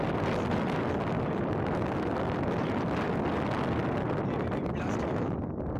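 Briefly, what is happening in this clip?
Strong wind buffeting the microphone.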